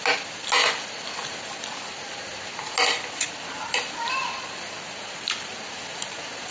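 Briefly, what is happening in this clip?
Metal spoon and fork clinking and scraping against a ceramic plate while eating: about half a dozen sharp clinks.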